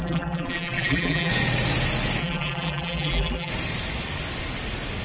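A motor vehicle's engine idling steadily, a constant low hum.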